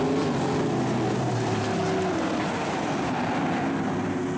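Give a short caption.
A field of pro stock dirt-track race cars running at speed around the oval, several engines at once in a loud, steady drone, their pitch shifting a little as cars come through the turns and pass.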